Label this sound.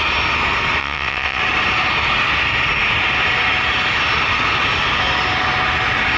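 jet airliner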